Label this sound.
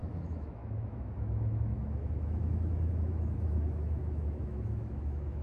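pickup truck engine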